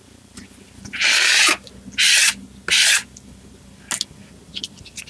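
Three short dry scraping swishes of a handheld card, followed by a few faint light ticks.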